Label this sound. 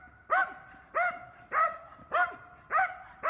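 dog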